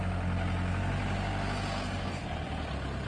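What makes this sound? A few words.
pile driver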